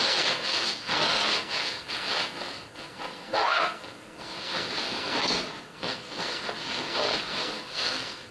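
Nylon fabric rustling and a zipper being worked as a hiking backpack's orange rain cover is handled and its top lid pocket opened. The rustling comes in irregular bouts, loudest about three and a half seconds in.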